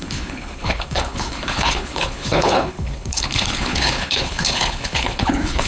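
Cardboard packaging and plastic-bagged cables being handled inside a box: rustling with scattered clicks and knocks, the loudest about two seconds in.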